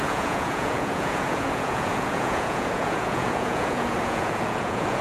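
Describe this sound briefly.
Wind rushing over the onboard microphone of an electric E-flite P-47 model plane in flight, with the hum of its electric motor and propeller stepping down in pitch as the throttle comes back for landing.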